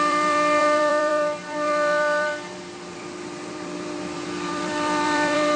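Thermwood Cut Center CNC router spindle running with a steady whine as it cuts a wood sheet panel. The whine fades out for about two seconds midway, then gradually builds back.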